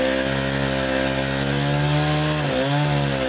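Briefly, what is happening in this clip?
Husqvarna two-stroke chainsaw cutting through a hardwood log with a freshly sharpened chain.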